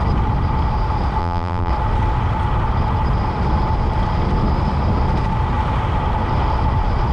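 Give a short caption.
Wind rushing over the microphone of a bicycle-mounted camera, with tyre noise on a concrete road and a steady high hum, while a bicycle rolls along at speed.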